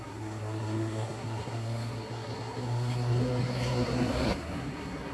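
A motor running with a steady low hum, cutting off suddenly about four seconds in.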